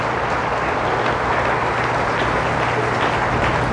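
A congregation applauding, a steady patter of many hands clapping at an even level, called for by the priest.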